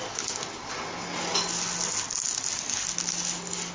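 A hot ceramic flat iron pressing hair, with a faint sizzling crackle that is strongest a little past halfway. A few sharp clicks come in the first second.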